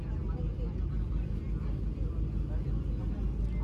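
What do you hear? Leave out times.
Metro train running, a loud steady low rumble heard from inside a crowded carriage, with passengers' voices over it.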